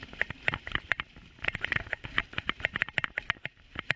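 Dog sled rattling and creaking as it runs over a snowy trail: a quick, irregular run of clicks and knocks.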